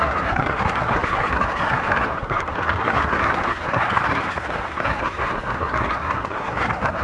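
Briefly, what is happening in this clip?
Steady running noise of a moving passenger train heard at an open carriage window: wheels rumbling on the rails mixed with wind rushing past.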